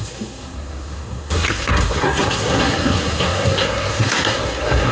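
Several knocks and thuds over a low steady rumble.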